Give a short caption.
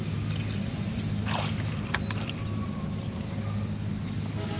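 A motor drones steadily, low-pitched and even.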